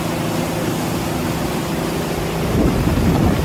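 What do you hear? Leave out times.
Motorboat engine running steadily at speed while pulling a water skier, over the rush of wind and wake water.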